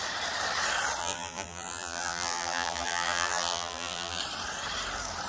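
1/16-scale SG 1603 and SG 1604 RC cars driving on rough asphalt: a rushing buzz of small motors and tyres that swells as a car passes close, loudest about three and a half seconds in. A brief click about one and a half seconds in.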